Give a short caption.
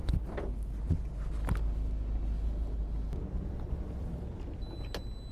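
Steady low rumble of a fishing boat under way, with wind on the microphone, broken by a few sharp knocks and clicks.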